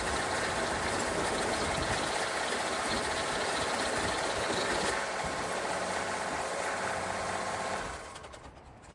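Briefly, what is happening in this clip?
John Deere compact tractor engine running under throttle, driving a John Deere 665 rototiller whose tines spin at its shallowest setting, barely scratching the surface.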